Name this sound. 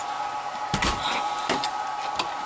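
cordless drill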